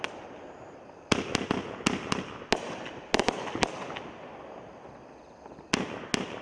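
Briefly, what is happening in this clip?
Voodoo Devils 500-gram multi-shot firework cake firing its brocade bouquet shots.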